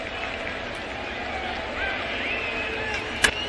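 Ballpark crowd murmur with faint distant voices, and a single sharp crack of a bat hitting the ball near the end.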